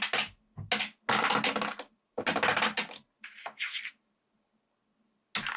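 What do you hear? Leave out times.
Small magnetic metal balls clicking and rattling as hands press, pull and snap them together, in bursts of rapid clicks with silent gaps between.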